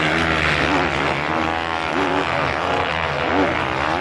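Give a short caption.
Many motocross bikes running at once in a dense engine buzz, with single bikes revving up and down as they pass.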